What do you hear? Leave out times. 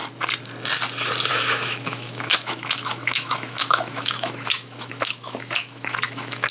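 Crunching bites and chewing of crispy, sauce-glazed fried chicken, repeated irregularly in thicker spells with short lulls.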